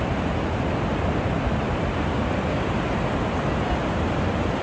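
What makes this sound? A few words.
river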